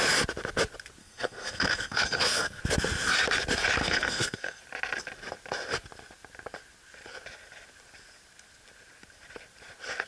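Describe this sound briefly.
Footsteps and rustling as someone walks through forest undergrowth of ferns, moss and fallen branches, with handling noise on the handheld camera.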